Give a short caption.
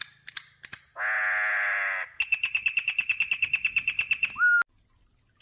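Campo troupial singing: whistled notes, a harsh note and a fast trill.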